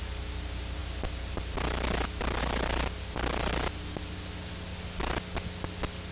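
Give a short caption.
Low steady electrical hum with intermittent bursts of static hiss that switch on and off abruptly, plus scattered sharp clicks: the noise of an old videotape soundtrack carrying no program sound.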